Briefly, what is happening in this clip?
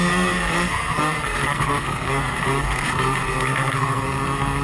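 Snowmobile engine running under way.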